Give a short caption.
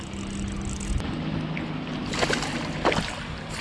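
Water splashing and sloshing against a kayak's hull in several short splashes, over a steady low hum.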